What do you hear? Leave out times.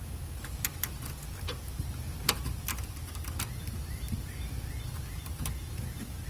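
Scattered light clicks and ticks of a wooden toothpick dipping in a small glass dish of acetone and touching the plastic case, over a steady low background hum.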